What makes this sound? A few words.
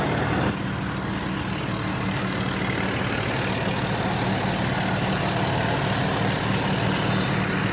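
fire engine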